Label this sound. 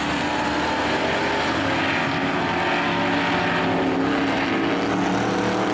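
race car engine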